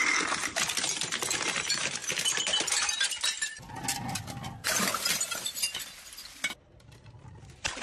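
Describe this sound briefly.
Glass jars and bottles tumbling down concrete steps and smashing, one after another, with glass shattering and shards clinking.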